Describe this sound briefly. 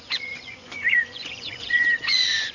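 Greater rhea chicks peeping: many short, high whistled calls, some in quick runs, with a few longer level whistles.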